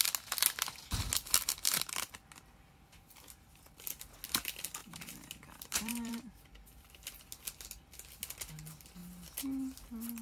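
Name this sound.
card pack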